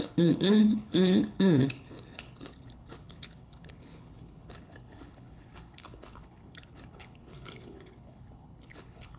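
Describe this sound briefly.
Close-miked chewing and crunching of homemade tortilla chips and enchiladas, with a scatter of crisp crunches and mouth clicks and a few louder bites.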